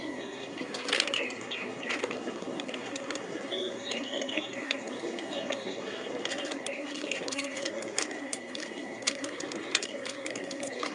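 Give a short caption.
Fingers working pearls out of a freshwater mussel's soft flesh: many small wet clicks and squelches, with pearls clicking against each other in a palm. Behind them a steady wash of running water, a constant high thin tone and a few bird chirps.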